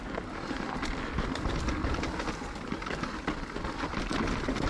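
Mountain bike riding over a rough trail: steady tyre rumble with many irregular knocks and rattles.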